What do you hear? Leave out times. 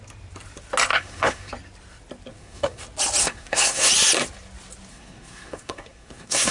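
Electric drill boring into a furniture-laminate board in about four short bursts, its motor whine rising in pitch as it speeds up each time.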